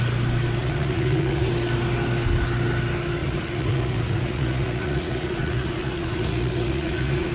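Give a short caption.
A steady mechanical hum: a few constant tones under an even hiss.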